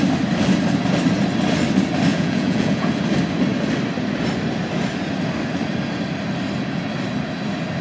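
Freight train cars rolling past with a steady rumble and the wheels clicking on the rails, growing a little quieter toward the end.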